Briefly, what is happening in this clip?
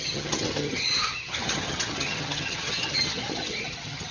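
Domestic pigeons flapping their wings as they fly up to and around a perch, with several sharp claps, while the flock chirps and coos.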